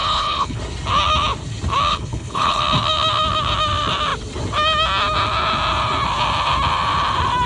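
A boy yelling long, steady-pitched "aaah"s, several in a row with short breaks between them. From about five seconds in, a higher steady held tone carries on.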